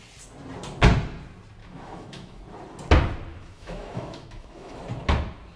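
Kitchen cabinet drawers being pulled open and pushed shut by hand, with three sharp knocks about two seconds apart as they close.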